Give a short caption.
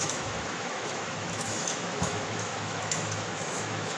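Eating noodles with forks: scattered small clicks of forks on plates and soft slurping and squishing, over a steady low hum and hiss.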